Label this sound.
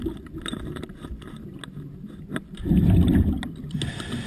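scuba bubbles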